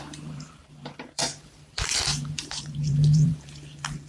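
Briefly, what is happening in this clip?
Plastic drinking straws being handled and laid on a hard tabletop.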